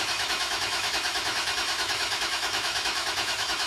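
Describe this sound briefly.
Toyota 2JZ-GTE inline-six being cranked over on the starter without firing, an even, rapid pulsing, to prime the oil system and build oil pressure before its first start.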